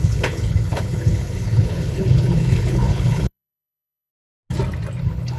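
Tap water running into a steel basin while goat offal is rinsed and sloshed about by hand, with a few small knocks. It cuts to dead silence for about a second just after the middle.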